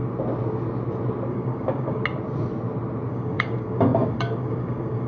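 A metal spoon clinking lightly against a ceramic soup bowl, several separate taps scattered through the second half, over a steady background hum.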